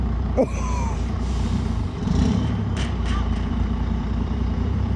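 A lorry's diesel engine running steadily at idle, with a hiss of compressed air being let out from about one and a half to three seconds in. A brief sharp sound with a falling pitch comes under a second in, and a sharp click about three seconds in.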